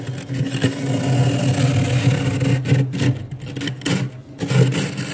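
Steel tumbler's rim scraping thick, flaky frost off the inside of a freezer, a loud gritty rasp in repeated strokes with short breaks in the second half. A steady low hum runs underneath.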